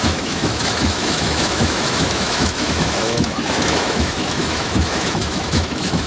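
Wind-driven rain pelting a vehicle's windshield and body in severe thunderstorm winds gusting past 80 mph, heard from inside the vehicle. The wind shoves the vehicle in many uneven low thumps under a steady, dense hiss of rain.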